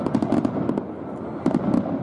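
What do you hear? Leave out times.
Fireworks display: a dense, continuous barrage of aerial shells bursting, with many rapid bangs and crackles.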